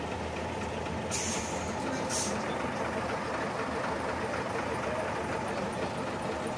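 Heavy Tatra trial truck's diesel engine running steadily at idle, with two short hisses of released compressed air, about one and a half and two and a half seconds in.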